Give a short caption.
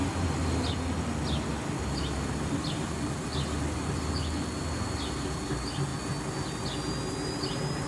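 JetCat P-180 model jet turbine starting up.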